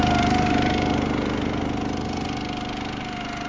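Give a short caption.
The 13.5 hp four-stroke Briggs & Stratton engine of a Tinger Dog Pro motorized towing dog runs as the machine pulls away, with a whine that wavers over the engine note. The sound fades steadily as it drives off into the distance.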